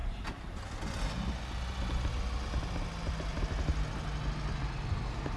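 A motor vehicle engine idling steadily as a low hum, getting louder near the end. Camera handling knocks come right at the start.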